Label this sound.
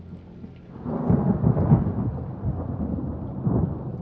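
thunder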